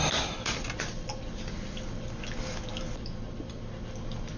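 Chewing and eating at a dining table: faint mouth sounds and small scattered clicks. A brief, louder sound sliding down in pitch comes right at the start.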